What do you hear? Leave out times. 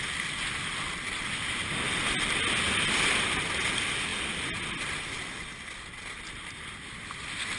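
Skis hissing and scraping over groomed snow during a downhill run, with wind noise on the microphone.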